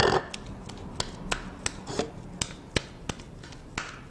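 A lump of seasoned minced beef and tofu mixture being thrown repeatedly into a ceramic bowl, kneading it firm and sticky so the patties will not crack. It makes a loud slap at the start, then a run of sharp slaps, about two or three a second.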